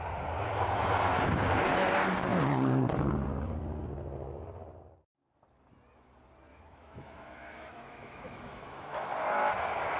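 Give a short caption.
Two rally cars at speed on a closed tarmac stage. The first approaches.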